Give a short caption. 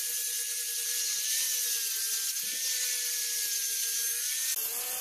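Angle grinder with a P-100 abrasive disc grinding a rusty steel knife.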